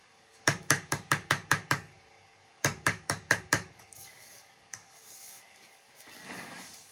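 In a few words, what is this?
knocking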